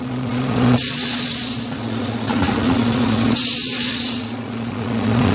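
Curled square baking cup forming machine running through its cycle: three loud bursts of compressed-air hiss, about two to two and a half seconds apart, over a steady machine hum.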